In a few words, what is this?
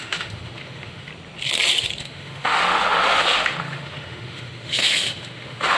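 breathing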